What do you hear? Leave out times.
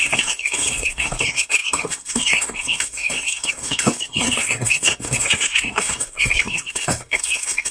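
A brooder full of young chicks peeping, many short high chirps overlapping without a break, with scattered light clicks and a faint steady high whine underneath.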